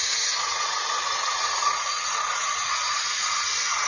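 Radio-controlled model tractors' small electric drive motors and gearboxes whining under load as they push soil, over a steady hiss.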